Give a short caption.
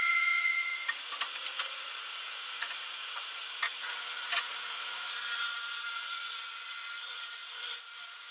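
DeWalt benchtop thickness planer running with a loud high whine. The pitch dips and wavers in several stretches as boards are fed through and the knives cut.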